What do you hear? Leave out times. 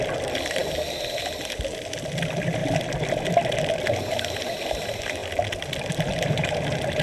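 Underwater noise of a scuba diver breathing on a regulator.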